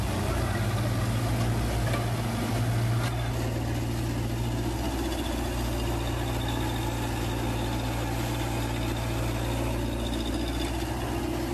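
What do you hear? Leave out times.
Kobelco SK200 hydraulic excavator's diesel engine running steadily as it digs wet mud.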